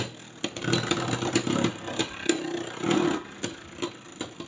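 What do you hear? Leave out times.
Two Beyblade Burst spinning tops whirring in a plastic stadium, clacking again and again as they knock into each other.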